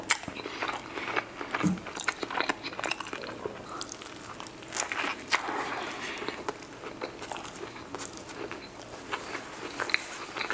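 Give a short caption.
Close-miked chewing and biting of fried chicken and fries, a steady run of small crunches and mouth clicks.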